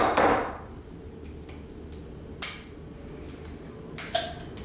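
A few sharp kitchen knocks as eggs are handled: a loud crack with a short crunch at the start, another sharp click about two and a half seconds in, then a spoon knocking with a brief ring against a ceramic mixing bowl near the end.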